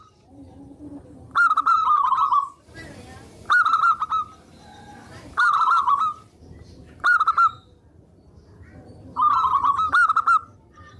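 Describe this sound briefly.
Zebra dove (perkutut) cooing.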